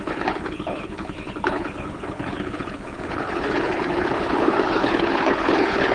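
Plastic toy bubble lawn mower rolling on concrete, a rapid rattling clatter from its wheels and mechanism, louder from about three and a half seconds in as the toddler pushes it along.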